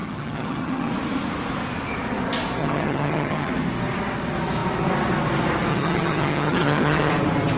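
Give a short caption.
Garbage truck's diesel engine running as the truck pulls up to the curbside carts.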